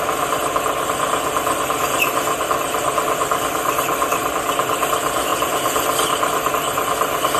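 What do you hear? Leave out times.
A few light clicks.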